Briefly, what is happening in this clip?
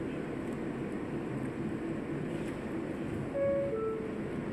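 Inside a New York City subway car: the steady rumble of the train.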